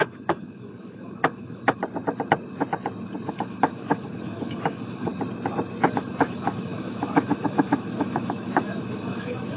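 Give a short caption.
Chef's knife slicing a cucumber on a plastic cutting board.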